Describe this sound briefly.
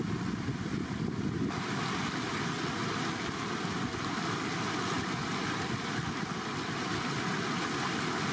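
Shallow water rushing steadily over a paved crossing, a loud, even rushing noise.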